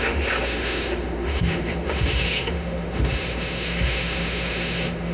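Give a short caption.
A cloth rubbing and wiping inside a plastic refrigerator door bin, in repeated strokes, with sharp clicks and knocks of the plastic now and then over a steady low hum.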